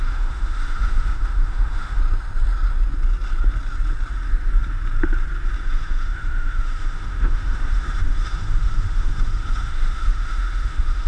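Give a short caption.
Wind rumbling and buffeting against a helmet-style action camera's microphone as a skier moves downhill, over a steady scrape of skis on packed snow.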